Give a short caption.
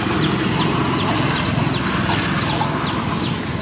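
Outdoor ambience with a steady high-pitched whine.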